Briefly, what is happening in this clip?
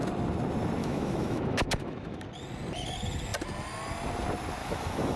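On-board sound of a Tamiya TA-05 IFS RC car with a 540 electric motor: rough rumble of the tyres and chassis on the court surface.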